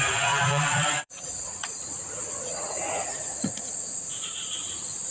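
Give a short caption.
A steady, high-pitched chorus of insects.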